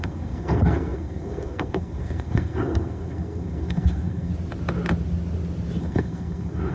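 Cross-stitch needle and embroidery floss worked through 18-count fiddler's Aida cloth: quiet, scattered clicks and soft rasps as the needle pierces the fabric and the thread is drawn through. The sharpest click comes about a second in.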